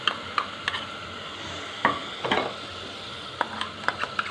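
Steel spoon clicking and scraping against a small bowl and the rim of a pressure cooker as ginger-garlic paste is scraped in, about ten separate taps, the loudest about two seconds in. Under it, onion paste sizzles softly in oil on low heat.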